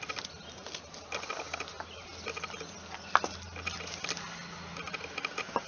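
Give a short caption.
Painter's tape being peeled off a plastic grille emblem and crumpled in the hand.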